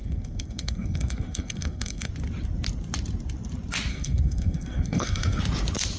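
Campfire crackling: irregular sharp pops and snaps, two louder ones about three and a half and five and a half seconds in, over a low steady rumble.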